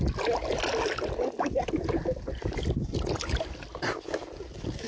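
Shallow muddy water sloshing and splashing in uneven strokes as someone moves a pole or paddle through it.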